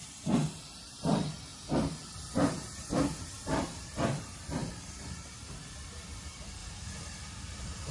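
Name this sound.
steam locomotive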